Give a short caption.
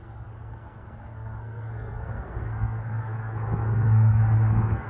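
Twin-engine turboprop airliner climbing out after takeoff.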